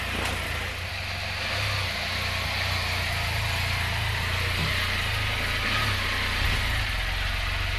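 A 2019 Can-Am Spyder RT Limited's three-cylinder engine running steadily at low revs as the three-wheeler creeps forward into a tight trailer garage, heard from the rider's seat.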